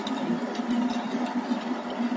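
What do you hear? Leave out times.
SQ100F electric pipe threading machine running steadily, its die head cutting a thread on a steel pipe, with a constant motor hum and many scattered light clicks.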